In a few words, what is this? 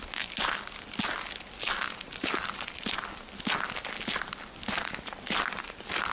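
footsteps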